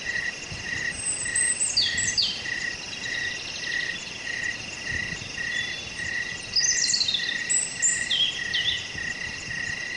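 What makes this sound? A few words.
insect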